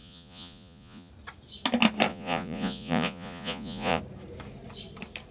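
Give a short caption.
Clatter and knocking of metal camp cookware as a stainless steel mug and its stand are set over a small alcohol stove, with birds chirping in the background.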